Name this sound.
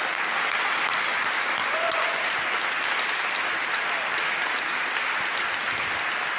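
applause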